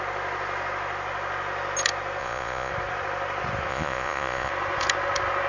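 A steady low hum made of several tones, with a couple of faint clicks about one and a half and four and a half seconds in.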